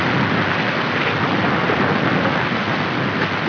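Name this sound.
waterfall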